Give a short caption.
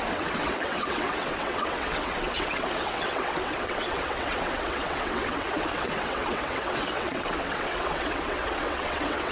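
Shallow river water trickling steadily over gravel, with scattered small clicks and scrapes from a knife working at a freshwater clam shell.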